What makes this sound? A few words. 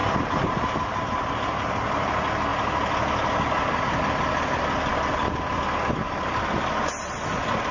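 truck engine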